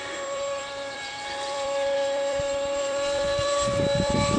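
Radio-controlled model plane's motor and propeller whining at a steady pitch in flight, getting louder as the plane approaches. A low rumble comes in near the end.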